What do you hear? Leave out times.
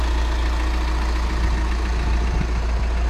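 Inside the cabin of a 2012 Volkswagen T5 panel van with its 84 hp 2.0 TDI four-cylinder diesel, on the move: a steady low engine and road drone, with scattered knocks and rattles.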